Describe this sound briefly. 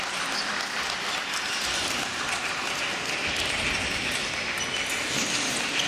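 Table tennis ball clicking off bats and table during a rally, over the steady noise of a large sports hall with other tables in play.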